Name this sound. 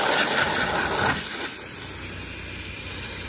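pressure washer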